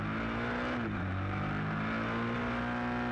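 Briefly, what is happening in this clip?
KTM 1190 Adventure S's V-twin engine heard up close from the bike, its note rising on acceleration and falling off as the throttle closes or a gear changes, several times over.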